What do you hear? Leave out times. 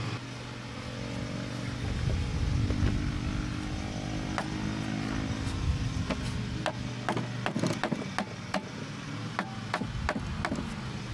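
A steady low engine drone, like a vehicle running, fills most of the stretch.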